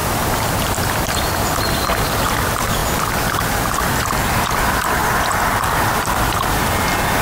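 Small dog lapping water from a cup: a run of soft, quick laps, about three a second.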